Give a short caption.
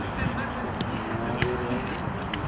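Football training-ground ambience: a group of footballers chatting and calling to each other at a distance, with a handful of short sharp taps scattered through.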